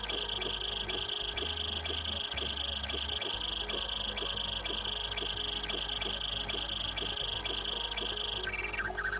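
Nokta Goldengate Plus 3D metal detector in deep mode sounding a steady high-pitched tone with rapid, regular ticking as its coil passes over a coin buried 30 cm deep: the constant, strong signal of a real target. Near the end the tone breaks off into short, lower, uneven beeps.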